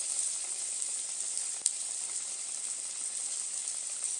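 Moong dal batter vadas deep-frying in hot oil in a kadai, a steady sizzle with one sharp click a little under two seconds in.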